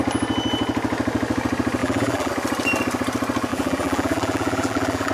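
Small off-road vehicle engine running at low speed as it moves along a wooded trail, a steady rapid pulsing putter. A brief high squeal comes in near the end.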